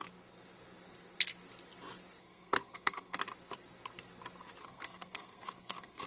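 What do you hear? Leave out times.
Small precision screwdriver working tiny screws out of the plastic rear plate of a Canon PowerShot SX60 HS lens assembly: faint, irregular light clicks and ticks in clusters, with short pauses between screws.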